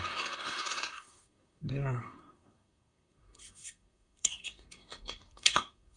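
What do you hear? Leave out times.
Steel parts of a Habegger 102 milling attachment being handled.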